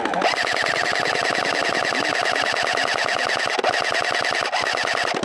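A&K M249 SAW airsoft electric gun firing long full-auto bursts: a fast, even rattle of shots, broken by two short pauses a little after the middle.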